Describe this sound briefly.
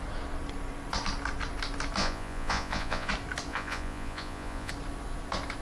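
Computer keyboard keystrokes: irregular bursts of typing.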